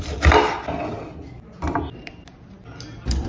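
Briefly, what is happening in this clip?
Kitchen preparation sounds: water pouring and dripping in spells, broken up by knocks and clinks of dishes.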